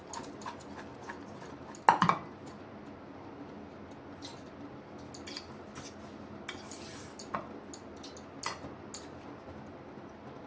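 A fork stirring cornflour-coated sweet corn kernels in a stainless steel bowl: scattered light clinks and scrapes of metal on metal, with one louder clatter about one and a half seconds in.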